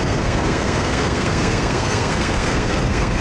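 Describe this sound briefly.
Steady rush of wind and road noise over the drone of a Honda VTR250's 250 cc V-twin cruising at about 108 km/h on an expressway.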